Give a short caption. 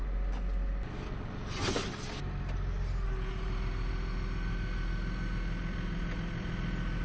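JCB Fastrac tractor engine running steadily under load while the tractor drives and sprays, with a steady hum and whine.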